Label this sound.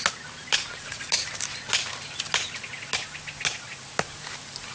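hatchet chopping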